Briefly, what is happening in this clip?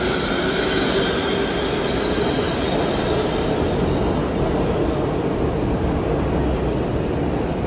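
A 10-car Kawasaki R211T subway train running through an underground station at speed without stopping. The steady, loud noise of its wheels on the rails carries through.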